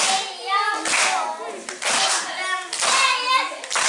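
A young child's high voice reciting a rhymed verse in Hungarian in short rhythmic phrases, with hand claps mixed in.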